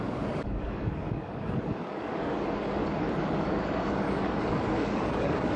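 Steady heavy mechanical rumble of container-port machinery, growing slowly louder.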